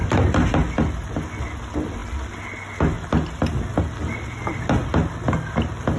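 A utensil knocking and clattering against a frying pan: a quick run of sharp knocks in the first second, then a few scattered single knocks.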